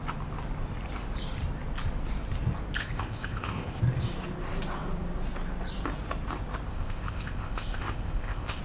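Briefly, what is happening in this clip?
Close-miked eating by hand: chewing and lip smacking in many short, soft clicks, over a steady high-pitched drone of insects.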